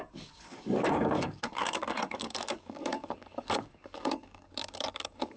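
Ratchet strap being tightened around a wooden swarm-trap box: a scraping rustle about half a second in, then a run of irregular sharp metal clicks as the ratchet is worked.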